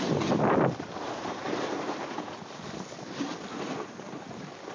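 Wind rushing over a phone's microphone as it moves over snow, with a louder gust of noise within the first second.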